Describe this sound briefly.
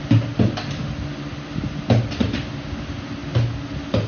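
Partly filled plastic water bottles being flipped and landing on a table-tennis table.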